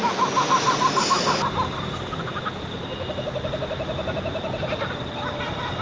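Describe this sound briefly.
Bush soundscape of animal calls.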